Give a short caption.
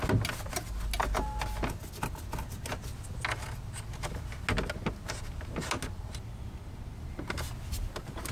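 Irregular clicks, knocks, clunks and rattles of car parts being handled and fitted by hand, with a few louder knocks scattered through.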